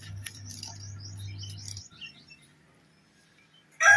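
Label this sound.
rooster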